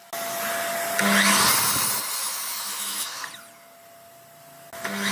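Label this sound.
miter saw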